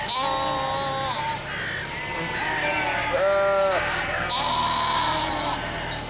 Unnamed Road, Isle of Bute, UK - Sheeps Lament at the Edge of St. Blanes Chapel
Recorded with a pair of DPA4060s and a Tascam DR-100 MKIII